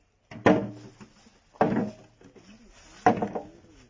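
Lumps of jaggery dropped one at a time into a metal pot of liquid cow-dung slurry: three sharp plops, a little over a second apart.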